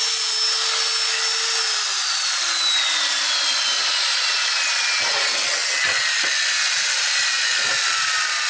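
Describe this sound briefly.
Hand-held angle grinder with an abrasive disc grinding the sharp corners of a steel drawbar bracket round.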